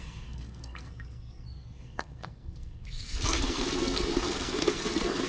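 Water from a wall tap pouring into a metal bucket, starting suddenly about three and a half seconds in and running steadily as the bucket fills. A few faint clicks come before it.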